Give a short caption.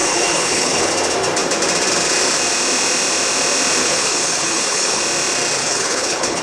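EMSlim Neo electromagnetic body-sculpting machine running a treatment, its applicator handles pulsing and its cooling running, making a steady, dense mechanical buzz.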